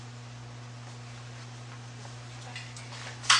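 Scoop stretcher set down onto a padded table: a sudden clatter about three and a half seconds in, then a smaller knock just after.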